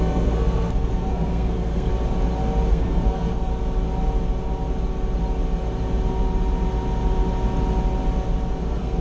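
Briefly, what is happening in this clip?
Mini excavator's diesel engine running steadily, heard from inside the closed cab, with a deep rumble and a steady hum.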